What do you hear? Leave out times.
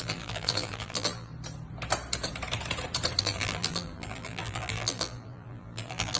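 Typing on a computer keyboard.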